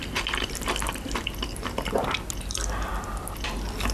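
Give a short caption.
Close-miked wet chewing and mouth sounds of a person eating saucy kimchi-tuna rice: a dense run of small clicks and smacks.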